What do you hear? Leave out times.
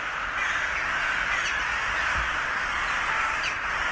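A large winter roost of hooded crows and rooks cawing all at once: a dense, unbroken chorus of overlapping calls from many birds.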